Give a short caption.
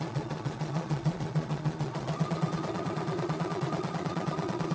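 CNY E900 computerised embroidery machine stitching a design: a steady motor hum with rapid, even needle strokes as the hoop carriage moves the fabric.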